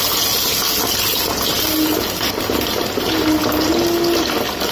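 Chicken pieces in a cornflour and egg-white marinade deep-frying in hot oil in an iron kadhai: steady sizzling with scattered crackles and pops.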